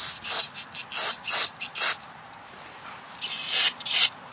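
Short hissing bursts of spray blown through the small jets of a carburetor to clear varnish from its tiny passages: about five quick bursts, then a longer one and a last short one near the end.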